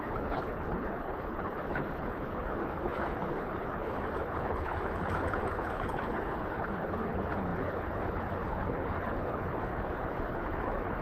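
Steady rush of river water flowing over shallow rocky riffles.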